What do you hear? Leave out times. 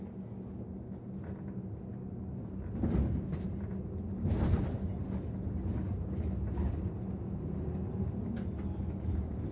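Inside a Nissan Diesel ADG-RA273MAN city bus: the diesel engine running with a steady drone, heard from the passenger cabin.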